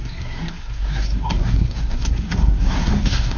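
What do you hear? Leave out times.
Nissan tipper truck driving over a rough, rocky dirt track: a steady low engine rumble with frequent knocks and rattles as the truck jolts over the ruts.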